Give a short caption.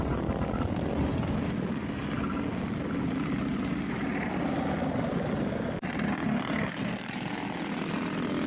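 Small gasoline mini bike engines running without a break, their low pitch shifting as they rev.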